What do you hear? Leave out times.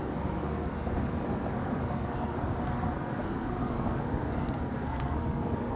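Steady rustling and handling noise from walking with a hand-held camera, the habit's fabric brushing past it.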